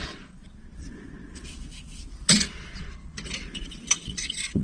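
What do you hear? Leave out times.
Small metal brake caliper hardware (Brembo pad clips and pins) clinking and jangling together while being rubbed clean inside a cloth towel, with the towel rustling. Irregular light metal clicks come and go throughout.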